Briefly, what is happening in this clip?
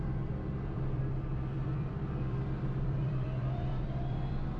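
Kubota L6060HSTC tractor's four-cylinder diesel engine running steadily, heard from inside the closed cab, with the front-mounted rotary broom spinning and sweeping snow.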